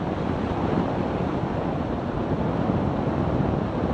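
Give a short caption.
2002 BMW E46 330Ci cruising: a steady rush of wind and road noise, with wind buffeting the microphone and no distinct engine note standing out.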